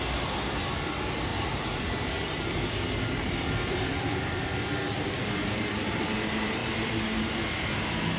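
Steady industrial machinery din in a steel fabrication workshop: a continuous hum and hiss with faint steady tones and no distinct knocks.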